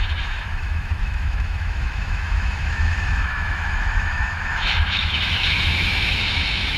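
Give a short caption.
Wind rushing over the camera microphone during a paraglider flight: a steady low buffeting rumble under a hiss.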